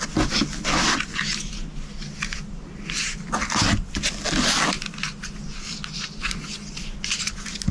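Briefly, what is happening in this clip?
Hands handling packed parts in a foam-lined hard case: irregular rustles, scrapes and clicks as battery packs are lifted from their foam slots.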